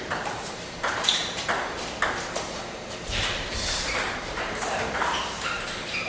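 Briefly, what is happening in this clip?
Table tennis balls clicking off paddles and table tops in quick rallies, with more than one rally going at once.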